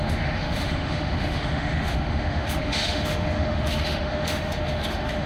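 GEU-40 diesel-electric locomotive engine running with a steady low rumble and a thin steady whine over it. A few light clicks come about two and a half seconds in.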